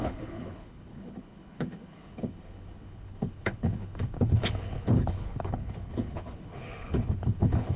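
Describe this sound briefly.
Plastic push-pin trim clips being pried out of a Polaris RZR XP 1000's floor and console panels with a pick tool: irregular clicks, knocks and plastic rattles.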